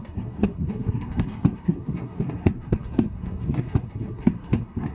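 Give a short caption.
Antique Detroit Engine Works two-cycle, fuel-injected stationary engine running and belted to a small assay jaw rock crusher. The engine gives a rapid run of sharp beats, some louder than others.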